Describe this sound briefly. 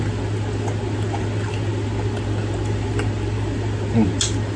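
Close-miked chewing and wet mouth sounds from eating fried chicken off the bone, with scattered short clicks, over a steady low hum.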